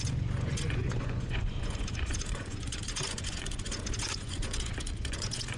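Bicycle riding over a rough dirt-and-gravel road: a steady rolling noise from the tyres, with many quick clicks and rattles from the bike jolting over the stones.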